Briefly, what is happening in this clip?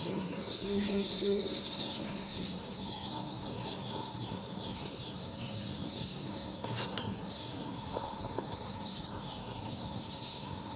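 Fish pieces dredged in flour frying in hot oil in a wok.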